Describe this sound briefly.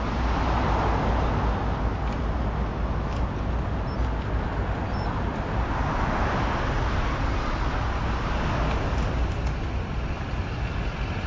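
City street traffic heard from a moving bicycle.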